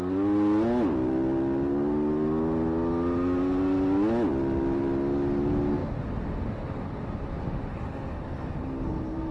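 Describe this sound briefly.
A 1976 Jawa 50 type 21 Sport's two-stroke single-cylinder engine heard from on board while riding. It pulls up through the gears.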